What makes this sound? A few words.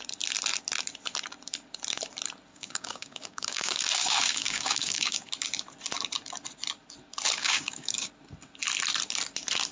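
plastic wrapper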